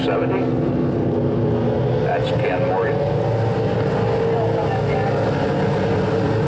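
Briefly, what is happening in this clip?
A field of dwarf race cars, their motorcycle engines running hard on a dirt oval, several engine notes overlapping and rising and falling in pitch as the cars lift for the turns and accelerate down the straights.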